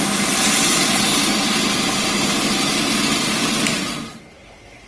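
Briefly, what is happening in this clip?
Gryphon C-40 diamond band saw running steadily with a low hum and a high hiss while a piece of acan coral is cut on its blade.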